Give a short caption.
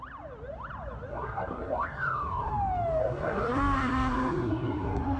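Police car siren: about five quick rising-and-falling whoops.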